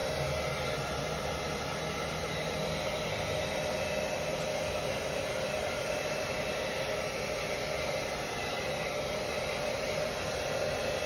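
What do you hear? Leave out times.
Handheld hair dryer running steadily on a wet cat's fur: an even rush of air with a steady motor whine.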